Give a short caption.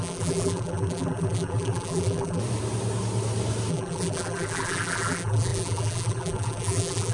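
Power bathing system's pump running with a steady hum, while water and shampoo spray from its hose nozzle onto a dog's coat with a hiss.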